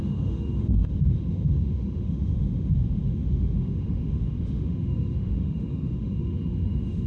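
Steady low rumble of an airliner cabin on the ground before takeoff, with a thin steady whine above it. A few soft thumps and clicks between about a half and three seconds in come from handling a cardboard box and a small plastic earplug case.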